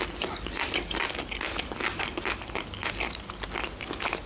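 Close-up chewing of a mouthful of sushi roll: wet, crunchy crackles about three times a second.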